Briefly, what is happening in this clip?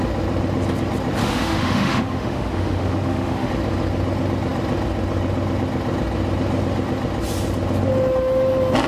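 Heavy trial truck's diesel engine running under load in deep mud and water, a steady drone.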